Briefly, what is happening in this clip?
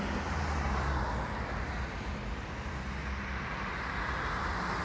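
Steady city road traffic: cars passing in a continuous stream.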